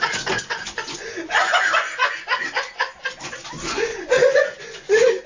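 People laughing in choppy bursts, with short pitched rising-and-falling vocal sounds in the second half.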